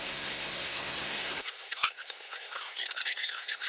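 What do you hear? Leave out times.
Steady rush of a nearby jungle waterfall.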